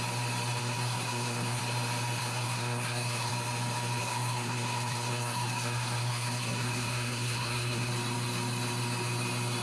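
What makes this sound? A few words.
machine hum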